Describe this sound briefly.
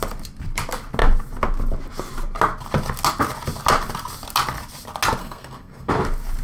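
Plastic wrapping and packaging being handled as a hockey card box is opened by hand: irregular crinkling and rustling, with sharp clicks and taps as cards in clear plastic holders are taken out and stacked.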